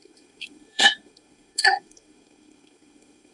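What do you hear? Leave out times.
Raw chicken breast pieces being mixed by hand and with a metal spoon in a wet marinade paste in a glass bowl.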